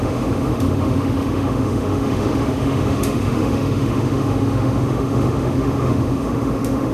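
A kitchen appliance motor running with a steady low hum, with a few faint ticks.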